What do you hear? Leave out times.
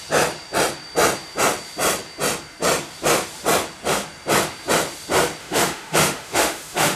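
Exhaust chuffs of the Rio Grande Southern #20, a narrow-gauge 4-6-0 steam locomotive, working under steam.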